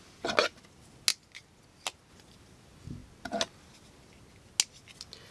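Steel-bladed folding knives with plastic handles being picked up off and moved on a wooden board: a handful of sharp clicks and taps, spaced about a second apart, with one dull thump about halfway through.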